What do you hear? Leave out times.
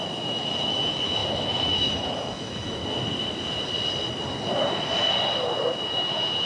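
Formation of MiG-29 jet fighters flying over, a steady high whine from their twin Klimov turbofan engines over a rushing jet noise that grows gradually louder.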